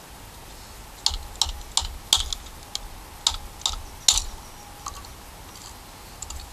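Wooden baton striking the spine of a Condor Bushlore knife, driving the blade down through a piece of firewood to split it: seven sharp knocks, four in quick succession and then three more after a short pause.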